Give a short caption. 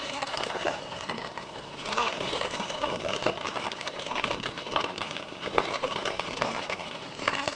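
A block of butter sizzling and crackling as it melts and foams in hot oil in a deep pan, the water in it boiling off.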